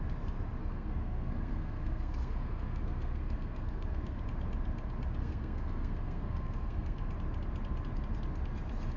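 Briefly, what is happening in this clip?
Steady, loud low drone of industrial machinery running, with a faint hum and a fast, even ticking throughout, from the CNC stone saw's machine drives and the shop around it while the head is jogged in small steps.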